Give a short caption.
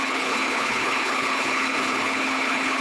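Cooling fans of a Dell PowerEdge R720xd rack server running at high speed: a loud, steady whirring whine.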